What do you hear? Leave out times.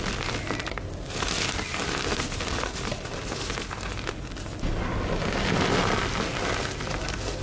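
Dyed gym chalk being crushed and crumbled.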